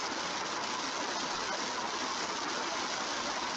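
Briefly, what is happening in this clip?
Steady, even background hiss, with no distinct events, from an unseen source such as a fan or the microphone itself.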